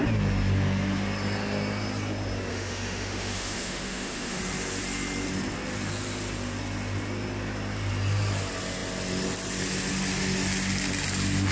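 SEBO Felix upright vacuum cleaner running with full suction and its roller brush on, pushed across cut-pile carpet into a pile of fluff and wood-shaving debris. A steady motor hum and rush of air, getting louder from about eight and a half seconds in with a brief surge about eleven and a half seconds in.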